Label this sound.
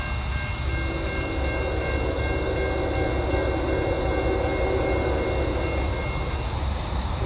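train horn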